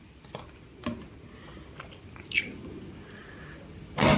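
Side cutters working at the plastic label of a plastic water bottle: a few faint clicks and crinkles, then one short, loud crunch of plastic about four seconds in.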